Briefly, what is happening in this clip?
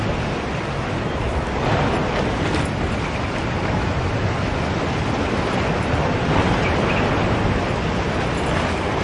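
Steady rushing wash of ocean surf mixed with wind.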